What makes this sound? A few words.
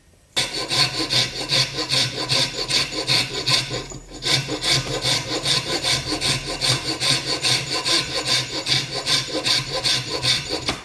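file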